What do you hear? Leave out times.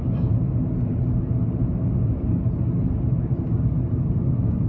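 Steady cabin drone of an Airbus A330-200 airliner on descent to land, engines and airflow heard from a window seat beside the wing. It is a constant low rumble with a faint hum in it.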